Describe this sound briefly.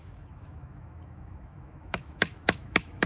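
A knife being batoned through a forked branch resting on a log.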